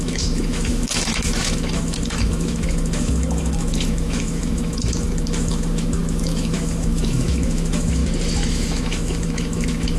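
Close-up eating sounds: a man chewing and biting into sauced chicken wings, with small wet clicks and crackles of the mouth. A brief louder crackle comes about half a second in, all over a steady low hum.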